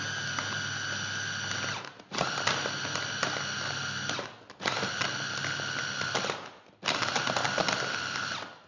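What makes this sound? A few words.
food chopper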